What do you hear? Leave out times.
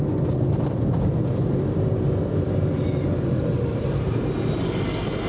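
Motorhome being driven: a steady engine drone with road and tyre noise, heard from inside the cab.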